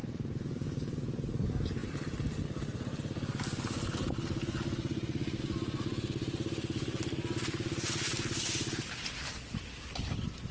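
A small engine running steadily at a fast, even beat, which cuts off about nine seconds in. Irregular noises lie over it in the middle stretch.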